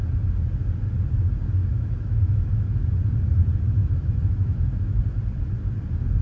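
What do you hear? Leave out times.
Car driving, heard from inside the cabin: a steady low rumble of tyres and engine on the road.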